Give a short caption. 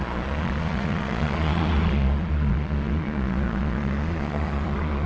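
Road traffic noise: vehicles running past.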